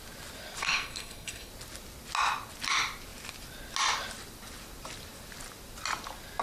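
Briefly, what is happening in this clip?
A metal spoon clinking and scraping against a bowl while stirring chopped salsa of avocado, tomato and herbs, with about ten irregular sharp clicks spread through the stirring.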